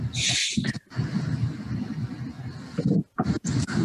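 A person's sharp breath or sniff on a call microphone about half a second in, then a short low mouth sound or mic bump about three seconds in, over a faint hum; the audio cuts out to silence for brief moments, as a call's noise suppression does.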